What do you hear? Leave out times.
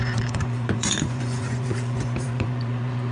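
Light clicks and taps of a screwdriver and small metal and plastic parts being handled as a small butane torch is put back together, with a few sharper knocks.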